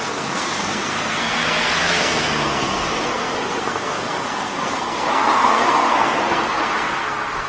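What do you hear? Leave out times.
Road traffic passing: cars drive by one after another, their engine and tyre noise swelling and fading.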